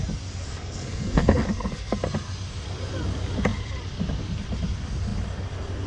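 Footsteps and knocks on a marina's floating walkway, irregular and sharpest about a second in, over a steady low rumble.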